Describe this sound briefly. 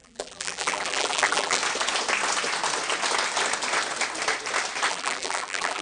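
Audience applauding.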